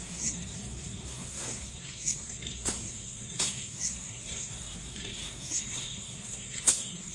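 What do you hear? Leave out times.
Irregular sharp clicks and knocks from the poles and frame of a dome tent being handled as it is pitched. Under them runs a steady high drone of night insects.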